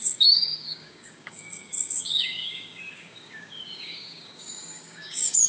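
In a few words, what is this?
tiger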